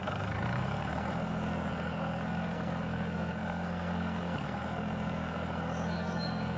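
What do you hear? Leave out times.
The small electric motor of a homemade model tractor runs steadily with a hum while it pulls a spike cultivator through sand.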